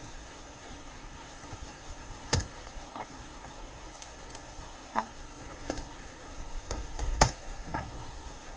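Scattered computer keystrokes and mouse clicks: about eight separate sharp clicks at uneven intervals, the loudest about seven and a half seconds in.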